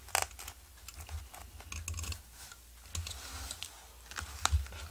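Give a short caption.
Scraping, small clicks and desk thumps of a hole being made through a soft-cover journal's spine.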